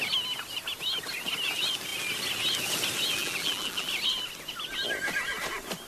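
A flock of Namaqua sandgrouse calling, many short warbling calls overlapping. About four and a half seconds in, a horse whinnies, and a few hoof knocks follow near the end.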